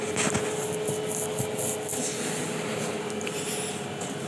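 A metal spoon scraping soft sautéed vegetable filling into bell pepper halves, with a few faint light clicks, over a steady hum.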